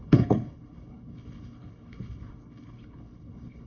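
Two sharp knocks about a quarter second apart, as a stainless mesh strainer is handled over a glass measuring jug. Then faint squishing and dripping as soaked ginger and scallion are pressed in the strainer and the ginger-scallion water drains through.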